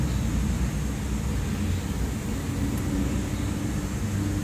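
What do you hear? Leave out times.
Steady low rumble of vehicle engine noise, with faint hums that waver a little in pitch.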